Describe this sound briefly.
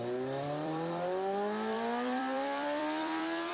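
Kawasaki Ninja ZX-14R's inline-four engine pulling hard on a motorcycle dyno.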